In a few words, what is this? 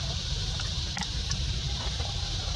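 outdoor ambience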